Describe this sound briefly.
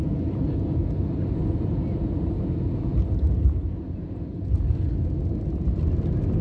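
Airbus A320 cabin noise during landing, heard from a window seat.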